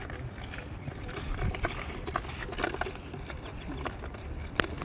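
Steady outdoor background noise, with a few faint bird chirps around the middle and a single sharp click near the end.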